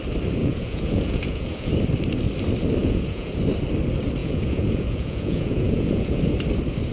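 Wind buffeting the microphone of a moving bicycle, a steady low rumble mixed with tyre noise on the paved trail.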